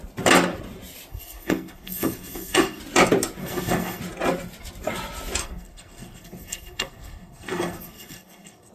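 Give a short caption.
Metal chimney pipe sections scraping, rattling and knocking as the new section is forced onto the old one, which resists because the pipe is not perfectly round.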